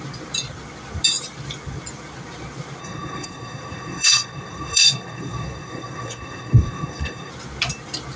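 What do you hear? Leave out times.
Spoons clinking and scraping against plates during a meal.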